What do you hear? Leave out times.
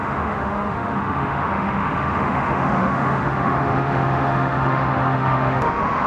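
Steady hum of vehicle engines idling at the roadside and road traffic.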